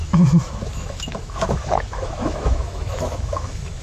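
Goat kids being hand-fed watermelon: a short low goat call about half a second in, then faint rustling and small clicks as they move and chew in the straw.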